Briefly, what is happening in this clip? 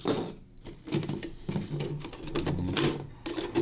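Scissors cutting through a 3-liter plastic soda bottle: an irregular run of crunchy snips as the blades bite into the plastic and close.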